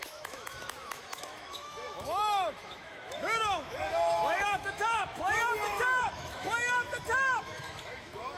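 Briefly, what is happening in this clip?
Basketball game play on a hardwood court: a ball dribbled and bouncing on the wooden floor, with short chirping sneaker squeaks as players cut and stop, and voices calling out in the hall.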